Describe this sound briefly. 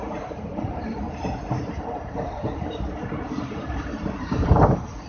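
Passenger railway coach moving along the track, heard from inside the carriage: wheels clattering over the rails and the coach body rattling.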